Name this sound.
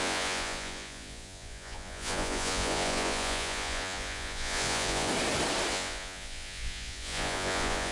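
sea waves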